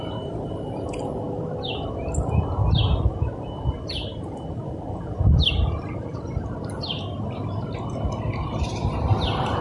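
A bird repeating short, falling chirps about once a second over steady background noise, with a faint steady high tone and a couple of low thumps about three and five and a half seconds in.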